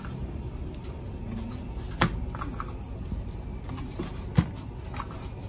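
Hands handling small plastic food containers while sprinkling dry seasoning over fish fillets: light rustling and scraping, with two sharp plastic clicks, about two seconds in and again just before five seconds.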